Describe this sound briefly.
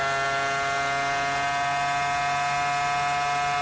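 Renault R24 Formula One car's 3.0-litre V10 engine at high revs, heard onboard, its high whine climbing slowly and steadily in pitch as the car accelerates flat out along the straight.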